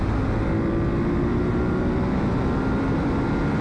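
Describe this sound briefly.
Ducati 1198's L-twin engine running at road speed under heavy wind rush, its pitch rising and falling with the throttle.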